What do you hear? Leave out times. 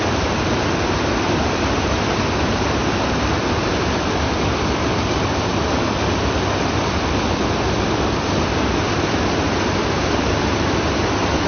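Steady rushing of churned water in a moving boat's wake, with the boat's motor running underway.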